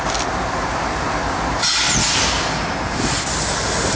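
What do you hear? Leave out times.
Two GE AC6000CW diesel-electric locomotives running light at low speed, a steady low diesel rumble.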